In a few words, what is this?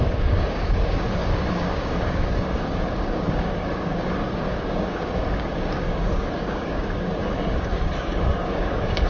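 wind noise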